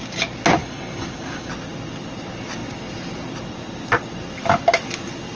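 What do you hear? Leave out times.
A butter knife spreading peanut butter on a slice of bread on a plate, heard as a few sparse light clicks and knocks.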